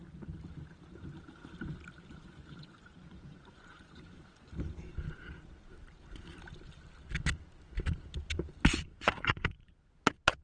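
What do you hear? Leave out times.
Water sloshing and lapping against a kayak hull as a large red drum is held by the tail in the water alongside, with a steady low rumble on the microphone.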